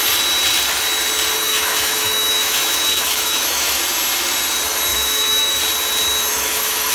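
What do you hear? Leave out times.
A few sharp clicks.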